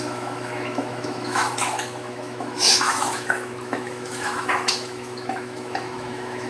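Wooden spoon stirring and scraping beef karahi in a steel wok, the thick meat masala sizzling and spluttering as it is fried down (bhuna) to cook off its water. Irregular scraping strokes come every second or so, the loudest about three seconds in, over a steady low hum.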